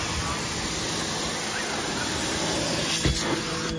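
Kärcher K1900PS electric pressure washer spraying a jet of water against a car door: a steady hiss of spray over the hum of the pump motor. It stops abruptly near the end.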